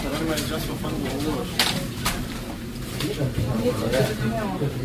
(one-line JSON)
{"title": "mettmann, straßenverkehrsamt", "date": "2008-04-19 10:51:00", "description": "im straßenverkehrsamt, vormittags\nproject: : resonanzen - neanderland - social ambiences/ listen to the people - in & outdoor nearfield recordings", "latitude": "51.25", "longitude": "6.97", "altitude": "149", "timezone": "Europe/Berlin"}